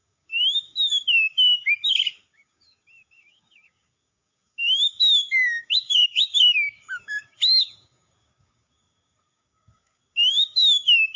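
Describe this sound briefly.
Male Oriental magpie-robin singing.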